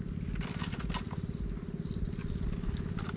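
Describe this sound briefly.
A small engine running steadily at an even speed, with a few faint light clicks over it.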